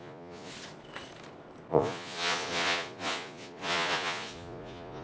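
Parchment paper crinkling and rustling as it is gathered and folded up with dried mealworms on it. There is a single sharp knock about two seconds in.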